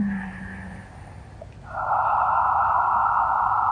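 A woman's long, steady exhale, close to a clip-on microphone, starting about two seconds in and lasting about three seconds. It is a breath timed to a seated Pilates side stretch.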